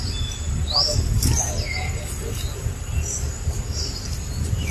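A few short, high chirping animal calls, one sweeping sharply upward about a second in, over a steady low rumble.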